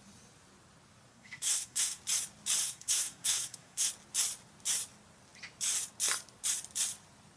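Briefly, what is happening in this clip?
Aerosol spray can giving many short squirts in quick runs of three or more, each a brief hiss, aimed at a rusty metal hand tool.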